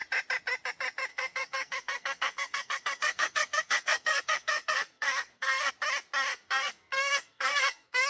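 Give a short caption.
Junglefowl hen calling in breeding condition, the call hens use to summon a cock.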